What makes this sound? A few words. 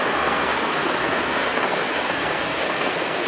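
freight train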